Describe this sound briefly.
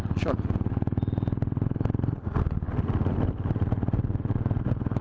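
Motorcycle fitted with an aftermarket exhaust, running steadily at cruising speed with a rapid, even train of exhaust pulses.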